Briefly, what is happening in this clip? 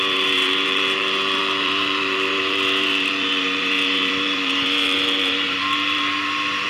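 Corded jigsaw running steadily as it cuts through plywood.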